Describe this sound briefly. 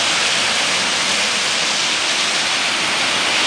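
Steady rushing water noise of traffic driving through a flooded road, tyres throwing up sheets of spray.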